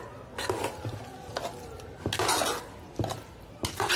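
Metal spoon scraping and knocking against a metal pot while stirring thick, wet mutton and masala, in irregular strokes roughly once a second, the loudest a little past halfway.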